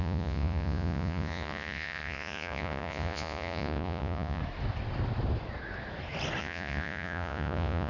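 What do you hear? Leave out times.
Onboard sound of an indoor rental go-kart racing at speed: a steady low rumble of the kart running with wind buffeting the microphone.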